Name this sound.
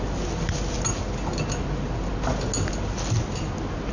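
cockatiel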